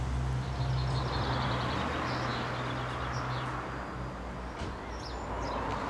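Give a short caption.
An engine running steadily, a low hum that shifts slightly in pitch a couple of times.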